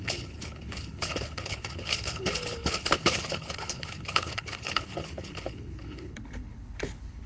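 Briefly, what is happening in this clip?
A low, steady background rumble.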